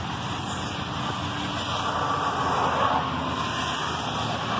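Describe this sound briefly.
Road traffic going by on a multi-lane road: a steady rush of passing cars, tyres and engines.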